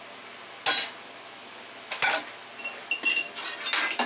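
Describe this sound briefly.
A mug and metal utensils clinking and knocking against a stainless steel stockpot and the countertop: scattered separate strikes, a few ringing briefly.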